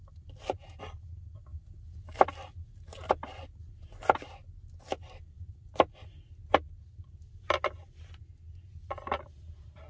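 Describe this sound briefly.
Knife chopping tomatoes on a wooden cutting board: a long, irregular string of sharp knocks of the blade on the board, with some scraping between them.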